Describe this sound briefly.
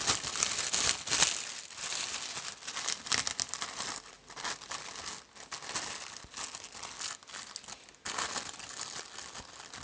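Plastic cling film crinkling and rustling in bursts as it is stretched over a bowl and pressed down onto the surface of the cream.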